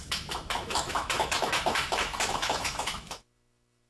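Audience applauding: a run of quick, irregular claps that cuts off suddenly about three and a half seconds in.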